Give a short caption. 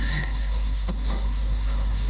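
Steady low electrical hum on an old video soundtrack, with a few short sharp knocks.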